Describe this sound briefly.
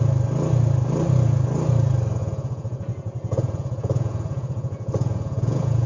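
Honda motorcycle engine running as the bike is ridden along, its level swelling and easing a few times.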